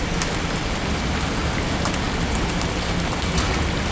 Ascolto il tuo cuore, città, I listen to your heart, city. Several chapters **SCROLL DOWN FOR ALL RECORDINGS** - Rainy Sunday with swallows in the time of COVID19 Soundscape
"Rainy Sunday with swallows in the time of COVID19" Soundscape
Chapter L of Ascolto il tuo cuore, città, I listen to your heart, city.
Sunday April 19th 2020. Fixed position on an internal terrace at San Salvario district Turin, fifty days after emergency disposition due to the epidemic of COVID19.
Start at 5:15 p.m. end at 6:15 p.m. duration of recording 01:00:00.